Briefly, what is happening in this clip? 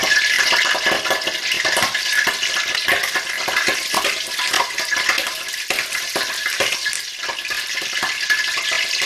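Water poured into hot oil in a wok.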